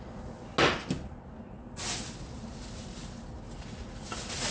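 A sharp wooden knock about a second in, with a lighter one just after, as the lid of a wooden salt box is shut; then a plastic bag rustling, louder near the end.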